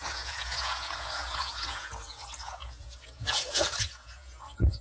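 Caught fish thrashing in a metal pot of water: wet splashing and sloshing for about three seconds, then a few short splashes, and one sharp thump near the end.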